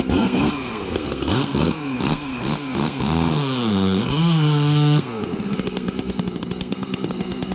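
Two-stroke chainsaw, a 381 build, revved up and down several times and then held at high revs while cutting into a log, its pitch dipping in the cut, before dropping back to a steady idle about five seconds in. It is a test of throttle response while tuning the carburetor's low jet.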